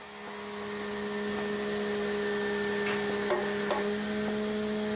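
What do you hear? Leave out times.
Electric wood lathe humming steadily as it spins a large block of wood, with loud cutting noise from the tool roughing the square blank down to a cylinder.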